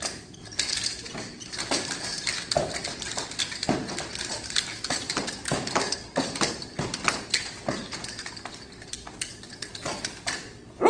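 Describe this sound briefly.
Nunchaku being swung, spun and caught: a continuous rattle of the chain with quick metallic clinks and clacks of the sticks, and occasional louder knocks.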